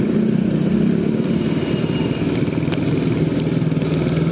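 Motorcycle riding in slow traffic: a steady engine drone mixed with the rush of air and tyres on a wet road, with other motorbikes running close by.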